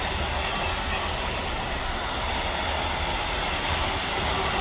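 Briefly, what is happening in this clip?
Container freight train hauled by an electric locomotive passing close by. The sound builds as the locomotive arrives.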